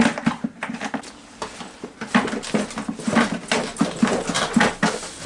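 A dog panting in quick, uneven breaths.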